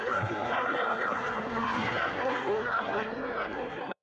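A crowd of many voices talking and calling over one another.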